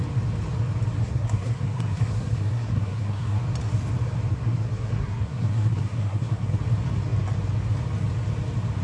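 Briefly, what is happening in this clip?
A steady low drone.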